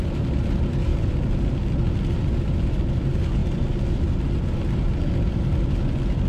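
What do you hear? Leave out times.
Steady road and engine noise heard from inside a moving car's cabin on a wet road.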